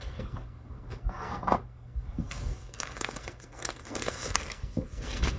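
Trading cards and their packaging being handled: faint, irregular rustling, crinkling and sliding scrapes.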